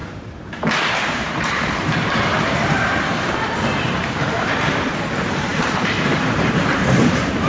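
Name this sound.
whistle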